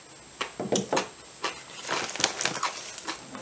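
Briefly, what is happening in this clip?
A person chewing a crunchy tortilla chip dipped in salsa, close to the microphone: an uneven run of crisp crunches and mouth clicks.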